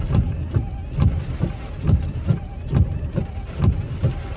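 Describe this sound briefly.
Rain and road noise heard from inside a car driving through a heavy storm.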